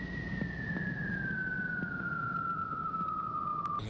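A single whistling tone gliding slowly and steadily downward in pitch over a low rumble, cut off abruptly at the end.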